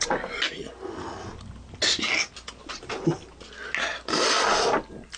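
Two sharp clicks of glass shot glasses set down on a table. Then gasps and long, breathy exhales from drinkers who have just downed a shot of neat scotch, reacting to its burn.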